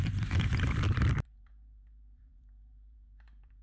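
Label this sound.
handling noise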